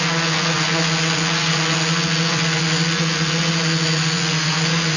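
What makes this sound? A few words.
drone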